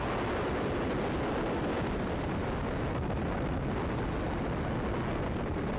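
Loud, steady rush of wind and engine noise from the open-cockpit aircraft carrying the camera, with the wind buffeting the microphone.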